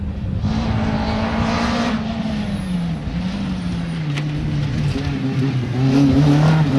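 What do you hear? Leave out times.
Rally car engines revving hard as the cars drive through at speed, a Peugeot 206 among them. The pitch climbs through the gears, dropping briefly at each shift.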